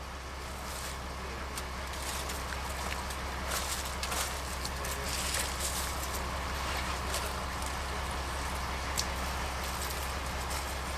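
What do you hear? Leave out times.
A boat engine running steadily with a constant low drone, with scattered clicks and rattles of fish and crushed ice being handled.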